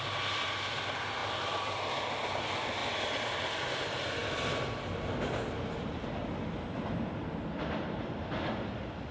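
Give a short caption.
Chizu Express HOT3500 diesel railcar passing.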